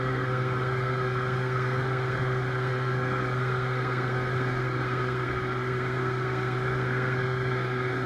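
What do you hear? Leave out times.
An aluminum boat's outboard motor running at steady throttle, pushing the boat along the river: an even drone that holds one pitch.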